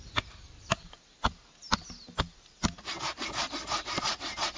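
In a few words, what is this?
saw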